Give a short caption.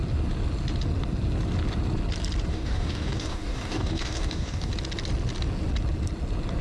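Wind buffeting the microphone and Terravail Rutland 650b knobby tyres rolling fast over a dry dirt trail on a gravel-bike descent, with frequent small ticks and rattles from the bike and loose dirt.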